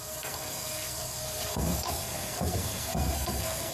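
Potatoes and spices sizzling in hot oil in a pan; from a little under two seconds in, a plastic spatula stirs them, knocking and scraping against the pan about six times.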